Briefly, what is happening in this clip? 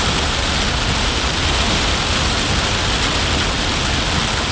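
Heavy rain pelting the roof and windshield of a moving car, heard from inside the cabin over a steady low rumble of road and tyre noise. The rain hiss holds steady throughout.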